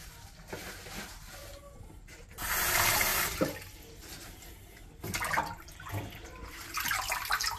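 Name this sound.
sink water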